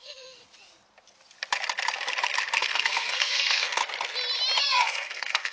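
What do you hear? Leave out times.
Push-along popper toy rattling: its balls clatter rapidly inside the clear plastic dome as it is pushed along.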